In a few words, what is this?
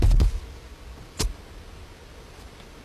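hand taps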